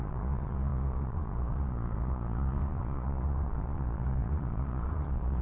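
Outdoor field recording dominated by a low, steady wind rumble on the microphone, with a few faint, short high bird calls in the distance.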